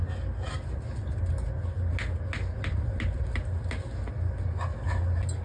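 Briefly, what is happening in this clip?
Knife cutting a soft baked semolina cake on a ceramic plate.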